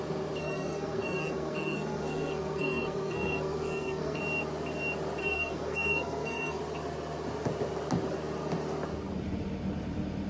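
An engine runs steadily while a reverse alarm beeps about twice a second for some six seconds, the warning of the machine backing up. A sharp click comes near the end, and the engine note changes shortly after.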